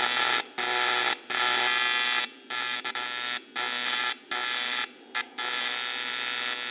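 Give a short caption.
AC TIG welding arc on aluminum, a loud steady buzz with many brief dropouts, as filler is dabbed into the puddle and the tungsten picks up filler and becomes contaminated, making the arc unstable.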